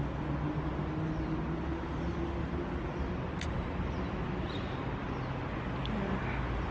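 Steady road traffic noise with a vehicle engine humming close by, and two brief sharp clicks in the middle. It cuts off suddenly near the end.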